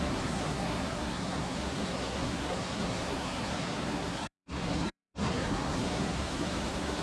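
Steady roar of a waterfall pouring over a rock face, cut off twice by a brief silence just after the middle.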